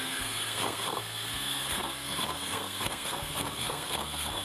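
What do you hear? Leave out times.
Vacuum cleaner running at full suction, its hose drawing air through a LEGO vacuum engine with round pistons, while the engine's plastic parts clatter and knock unevenly.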